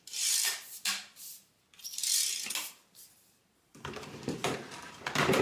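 Handling noise from hard plastic vacuum-cleaner parts: the telescopic tube, hose and nozzle are rubbed, slid and knocked on a table. It is a string of short rubs and clatters, busier and louder in the last two seconds.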